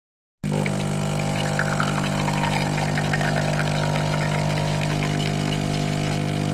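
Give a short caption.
Automatic espresso machine brewing: its pump hums steadily while espresso streams from the twin spouts into a mug.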